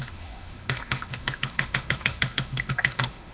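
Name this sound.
spoon stirring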